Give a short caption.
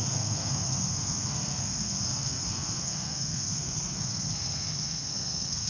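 Steady, loud chorus of insects shrilling high, swelling and easing slightly in long waves, over a low background rumble.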